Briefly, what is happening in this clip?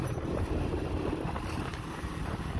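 Motorcycle engine running under way, with wind rushing over the microphone.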